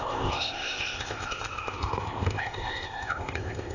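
Several voices shouting and calling out during a kho kho chase, with one long, high, drawn-out shout running from about half a second in to about two and a half seconds.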